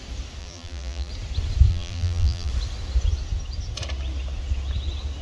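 Wind rumbling on the microphone over an open putting green, with faint bird chirps. A little after three and a half seconds in there is a short clicking rattle as the golf ball drops into the cup against the flagstick.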